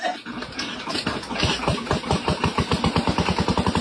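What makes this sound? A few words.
engine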